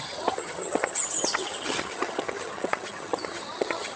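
Footsteps on a paved path, about two a second, from someone walking steadily. Birds sing over them in high, thin whistled phrases, one falling away about one and a half seconds in.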